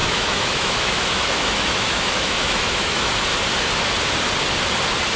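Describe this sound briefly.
Steady rush of falling water, an even hiss with no change in level.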